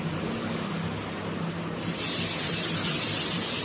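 A faint low hum, then about halfway through a steady high-pitched hiss comes in suddenly and holds.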